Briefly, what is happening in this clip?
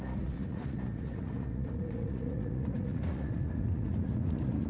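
Airbus A330 cabin noise on the landing rollout.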